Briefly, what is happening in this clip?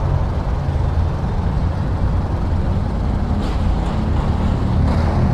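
Motor vehicle engine running steadily at low revs.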